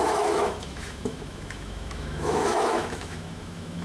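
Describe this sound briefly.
A pencil rubbing across drawing paper along a drafting-machine ruler.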